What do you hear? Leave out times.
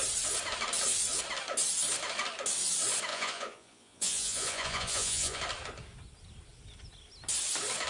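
Cheap electric airless paint sprayer running.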